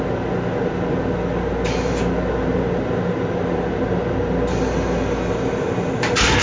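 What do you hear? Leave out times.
M7 railcar toilet flushing.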